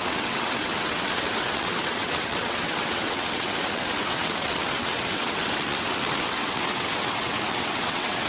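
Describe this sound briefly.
Waterfall and rapids pouring over rocks: a loud, steady rush of white water.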